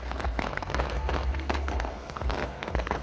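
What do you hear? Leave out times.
Fireworks display: dense, continuous crackling and popping from many bursting shells and sparkling stars.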